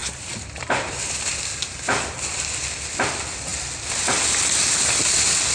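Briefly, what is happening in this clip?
Armful of fresh-cut grass fodder rustling and crackling as it is carried and pushed along.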